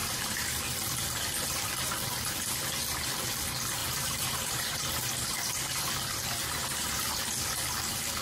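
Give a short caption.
Thin stream of tap water running from a wall-mounted spout into a washbasin and swirling down the open drain, faint and steady.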